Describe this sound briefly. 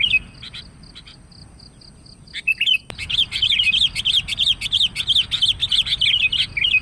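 Sooty-headed bulbuls (kutilang) calling in a busy, rapid run of short chattering chirps, used as a trapping lure call.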